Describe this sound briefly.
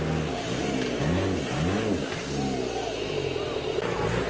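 Off-road 4x4 truck engine revving up and down under load as it works through deep mud, with spectators shouting over it.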